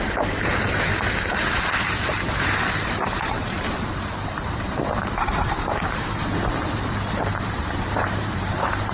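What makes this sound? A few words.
footsteps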